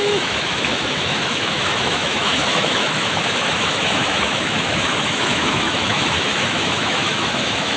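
Muddy floodwater rushing fast past a concrete path edge: a steady, unbroken rushing.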